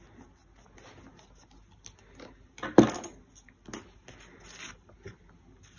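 Paper and art materials being handled on a sketchbook: quiet rustling, a sudden sharp sound about two and a half seconds in that is the loudest, a smaller one about a second later, then rustling as a printed picture card is lifted off the page.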